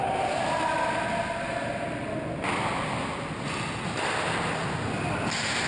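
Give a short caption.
Sounds of ice hockey play in an echoing rink.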